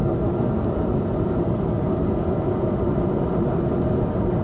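Steady low droning hum with a faint steady tone in it, unchanging in level.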